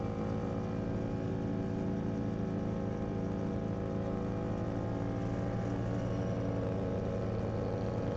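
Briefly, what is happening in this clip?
Bajaj Pulsar RS200 single-cylinder motorcycle engine running steadily while riding at an even cruising speed, heard from the saddle.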